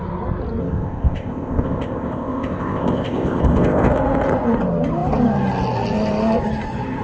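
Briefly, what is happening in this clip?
Drift cars' engines revving in repeated rising and falling sweeps as the cars slide sideways in tandem, with tyres screeching under the engine noise.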